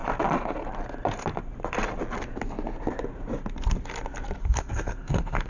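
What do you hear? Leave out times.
Handling noise from a stiff white card and small acrylic floss drops: rustling and scattered small clicks.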